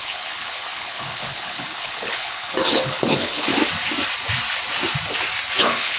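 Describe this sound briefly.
Ground chili, shallot and garlic balado paste sizzling in oil in a wok while a metal spatula scrapes and stirs it.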